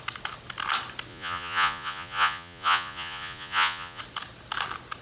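Rubik's Cube layers being turned by hand: a quick, irregular run of light plastic clicks, a few each second, as the faces snap round.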